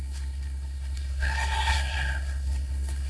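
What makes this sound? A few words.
rooster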